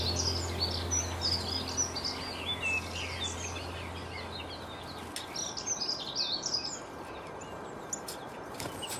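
Small songbirds chirping and twittering in many quick, overlapping calls. A low hum fades out about halfway through, and there are a few faint clicks near the end.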